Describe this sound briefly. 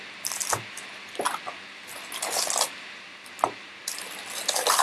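Card-pack and box packaging being handled and opened: irregular crinkling and rustling of wrapper with scattered small clicks and taps.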